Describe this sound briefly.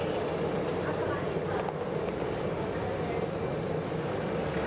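Doughnuts deep-frying in a stainless-steel fryer, the oil bubbling and sizzling steadily around the dough rings. Voices can be heard faintly in the background.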